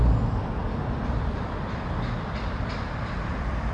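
Road traffic on a multi-lane city street heard from above: a loud low rumble from a passing vehicle right at the start, easing within the first half second into a steady traffic hum.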